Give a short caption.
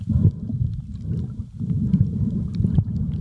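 Muffled underwater rumble of water moving against a submerged camera.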